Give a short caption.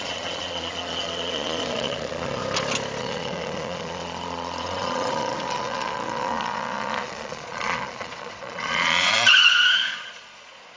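Mazda 13B two-rotor rotary engine in a Toyota Starlet accelerating away, its pitch rising and falling several times as it revs through the gears.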